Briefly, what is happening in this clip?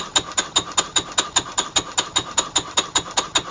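Stuart 5A model steam engine running steadily.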